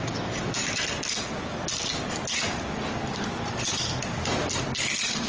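A metal knife blade scraping under and prying up a cooled, hardened sheet of almond brittle (caramelized sugar with almonds) on a stone countertop, the brittle cracking apart. It comes as several short, sharp scrapes and cracks a second or so apart.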